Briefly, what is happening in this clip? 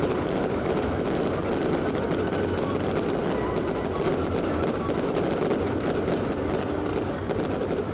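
Aerial fireworks going off in quick succession: a loud, continuous mass of bangs and crackling with no break.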